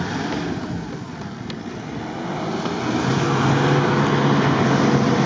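Toyota Land Cruiser 100's engine revving hard while the SUV is high-centred in deep snow, with a hiss of tyres spinning; the revs swing up and down at first, then climb and hold loud from about halfway through. The truck is hung up on its belly, so the wheels spin without moving it.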